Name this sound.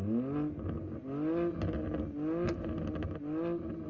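car exhaust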